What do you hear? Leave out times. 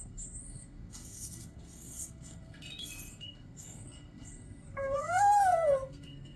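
Congo African grey parrot whistling and chirping.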